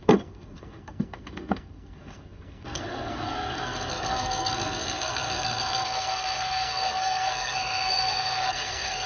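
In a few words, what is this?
hair dryer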